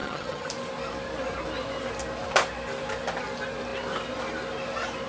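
Steady hum of a pedicure spa chair's foot tub, with water sloshing in the basin. A single sharp click about two and a half seconds in.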